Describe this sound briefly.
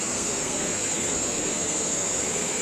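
Flowing stream water rushing steadily.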